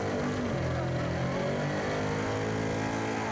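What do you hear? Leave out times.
Gasoline engine of a modified 1960s Ford pickup pulling truck running hard at high revs under load as it drags a weight-transfer sled.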